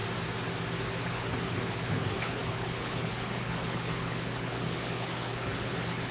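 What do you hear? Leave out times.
Steady ventilation noise: an even rush of air over a low motor hum.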